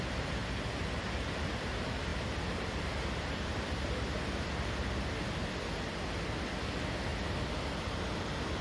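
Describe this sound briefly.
Mountain torrent in flood, thick with mud and debris, rushing through its channel: a loud, steady rushing with a deep rumble underneath.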